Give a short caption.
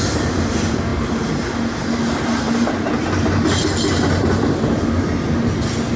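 CN double-stack container freight cars rolling past steadily, steel wheels rumbling and clattering over the rails.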